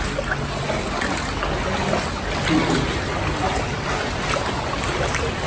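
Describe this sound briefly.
Feet wading through ankle-deep floodwater, with water sloshing and splashing at each step.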